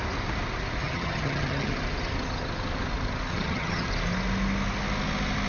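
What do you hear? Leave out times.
Steady street traffic noise with a low rumble.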